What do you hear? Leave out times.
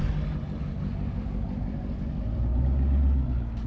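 Wind buffeting the camera microphone.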